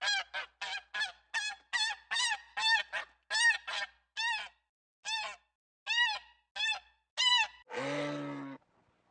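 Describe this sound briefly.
Animal calls from different animals, one after another.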